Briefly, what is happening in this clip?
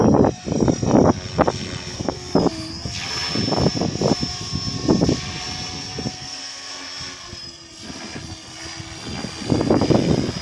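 Gaui X5 electric RC helicopter flying aerobatics in idle-up: a high, steady motor and rotor whine whose pitch dips briefly several times under load, with irregular loud rushes of noise.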